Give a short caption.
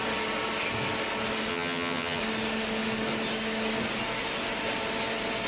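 Horizontal cardboard baling machine running.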